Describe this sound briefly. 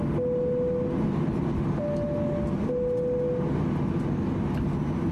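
Boeing 737-800 cabin noise while taxiing: a steady engine and airframe rumble. Over it.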